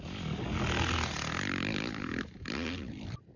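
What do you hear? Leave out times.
Dirt bike engine revving hard on a motocross track, its pitch rising and falling with throttle and gear changes.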